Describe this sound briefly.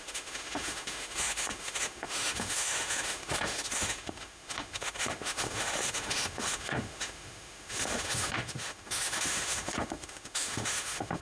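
A sheet of printer paper rustling and crinkling in the hands as it is shifted and slid along, in irregular bursts with sharp crackles.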